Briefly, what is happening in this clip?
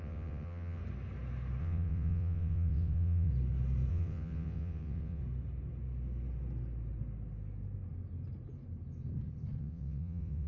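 Car engine and road noise heard from inside the cabin while driving.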